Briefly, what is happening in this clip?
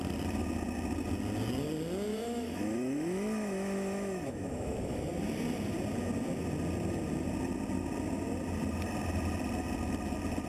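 Midget race car engine running hard on a dirt oval, heard from onboard the car.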